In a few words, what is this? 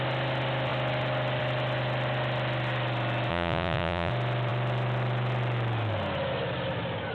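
drag car engine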